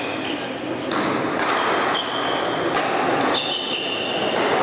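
Badminton rally on an indoor court: sharp racket hits on the shuttlecock and footfalls, several times over, mixed with short high-pitched squeaks of court shoes on the floor, all ringing in a large echoing hall.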